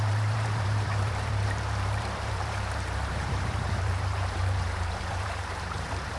Cedar Creek Park, Parkway Boulevard, Allentown, PA, USA - Cedar Creek Park (Ott Street)
This was recorded at night next to the creek that runs through Cedar Creek Park. There was no foot traffic but a decent amount of automobile traffic. It was recorded with a Sony recorder.